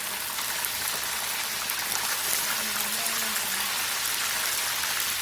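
Whole mojarra fish frying in a pan of hot reused lard: a steady sizzle with fine crackling.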